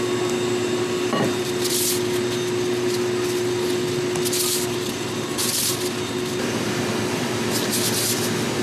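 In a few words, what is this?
machine hum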